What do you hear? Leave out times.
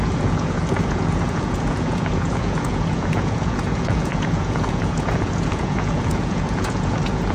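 Broth in a stainless steel nabe hot pot coming to a boil: a steady bubbling hiss with small pops scattered throughout.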